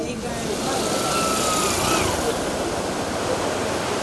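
Ocean surf breaking against a rock-lined shore, a steady rushing noise, with a motorcycle riding past; a faint, slightly falling engine whine is heard about a second in.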